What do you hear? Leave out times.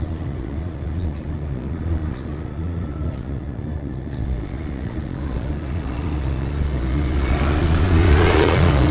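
Street traffic ambience: a low, uneven rumble.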